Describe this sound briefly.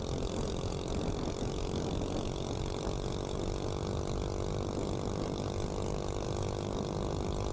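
Coleman CC100X mini bike's 179cc single-cylinder snowblower engine running hard with no exhaust pipe at near top speed.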